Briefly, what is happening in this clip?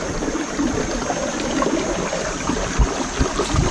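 Forest river ambience: water trickling under a steady high insect drone.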